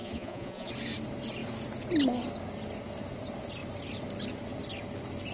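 Small birds chirping and calling on and off, with one louder, lower call about two seconds in.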